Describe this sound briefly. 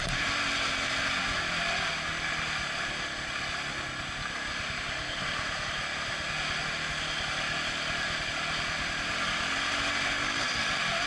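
ATV (four-wheeler) engine running on a dirt trail, revving up and easing off several times over a steady rushing noise, with a few sharp knocks.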